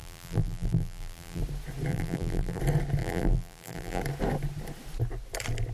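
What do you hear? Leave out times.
Underwater sound picked up by a diver's camera: a steady low hum.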